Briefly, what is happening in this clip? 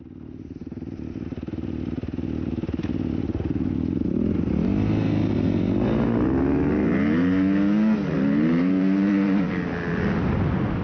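Suzuki RM-Z250 four-stroke single-cylinder motocross engine revving up and down as the bike accelerates, shifts and rolls off through the corners of a dirt track, heard close up from an onboard camera.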